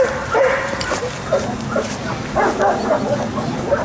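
Dog barking: two loud barks in quick succession near the start, then a few quieter barks about three seconds in.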